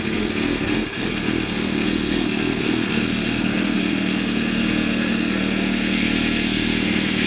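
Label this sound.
motorcycle engine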